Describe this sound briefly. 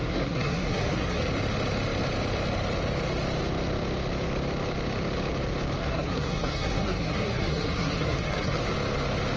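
Ducati Multistrada 1200's V-twin engine running steadily on the move, mixed with wind rush.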